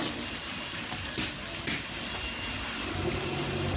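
Metal spatula striking and scraping a wok three times as flat rice noodles sizzle in it. From about three seconds in, a steady low engine-like hum grows louder under the frying.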